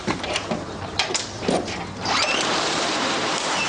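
A few clicks and knocks of a bag being handled, then a zip pulled open in one long steady run over the last second and a half or so.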